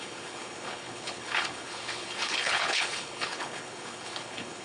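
Thin Bible pages rustling as they are leafed through, a few brief crinkles with the loudest flurry about three seconds in.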